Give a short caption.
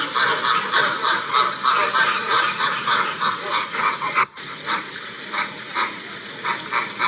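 A flock of flamingos calling: many overlapping short honking calls in a dense chorus.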